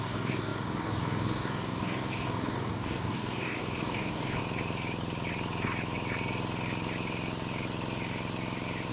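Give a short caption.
Zubr 12 hp walk-behind tractor's single-cylinder diesel engine running steadily with its trailer on a slope.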